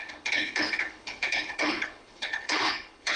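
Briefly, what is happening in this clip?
Screwdriver working the mounting screws of a desktop CPU fan-and-heatsink cooler, metal on metal: an irregular run of short clicks and scrapes.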